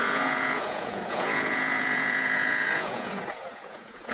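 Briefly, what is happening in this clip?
Electric woodworking power tool running and cutting wood, a steady high motor whine that stops briefly and starts again a few times.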